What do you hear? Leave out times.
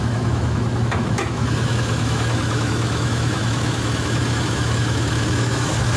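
Tracker's four-cylinder engine idling steadily just after a cold start, following about three weeks of sitting; the owner says it needs new motor mounts.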